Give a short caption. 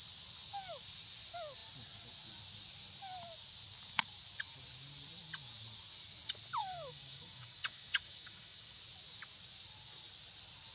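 Steady high-pitched drone of insects.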